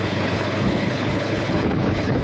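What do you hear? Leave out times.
Honda CB500X parallel-twin engine running steadily under a steady rush of noise as the motorcycle is ridden.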